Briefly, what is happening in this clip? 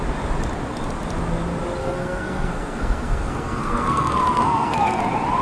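Emergency vehicle siren in a slow wail.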